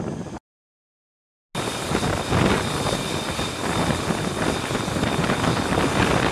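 Wind noise for about a second, then a second of dead silence at an edit. Then an F-35C Lightning II's F135 turbofan runs close by: a loud rushing noise with a steady high whine over it.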